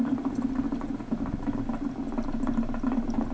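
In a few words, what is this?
hookah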